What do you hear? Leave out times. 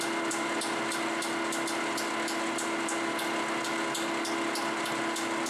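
Capstan lathe running at slow speed with a steady mechanical hum and a fast, even ticking, while a tapping head in the capstan cuts a thread into a drilled hole.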